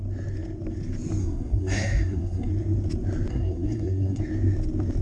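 Steady low rumble of a cyclocross bike riding fast over sand, heard from a camera mounted on the bike, with light rattles and a brief pitched cry about two seconds in.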